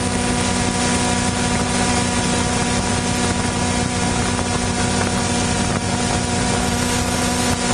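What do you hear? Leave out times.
Multirotor drone's motors and propellers humming steadily, a constant whine made of several held tones with no change in pitch.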